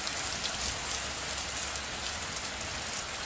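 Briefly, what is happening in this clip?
Steady rain falling, with scattered sharp ticks of single drops.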